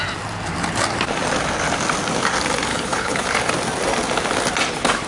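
Skateboard wheels rolling over paving stones, with a few sharp clicks and knocks from the board, the loudest near the end.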